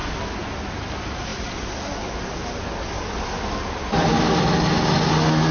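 Street traffic: cars driving past. About two-thirds of the way through, the sound cuts suddenly to a louder, closer vehicle engine with a steady low hum.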